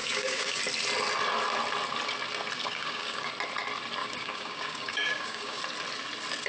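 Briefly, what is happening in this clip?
Oil sizzling in a pan as a blended onion-tomato paste fries and is stirred with a spatula, with a few sharp clicks of the spatula against the pan.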